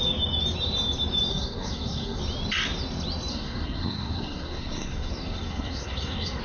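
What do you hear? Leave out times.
Songbirds singing and chirping in the background.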